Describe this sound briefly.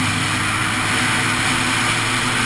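Honda CBF 600 SA motorcycle's inline-four engine running on the move, rising in pitch a few times as it accelerates.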